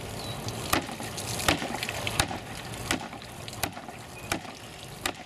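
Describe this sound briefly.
A sword blade hacking at water-filled plastic jugs and a hard hollow plastic water-filled ball.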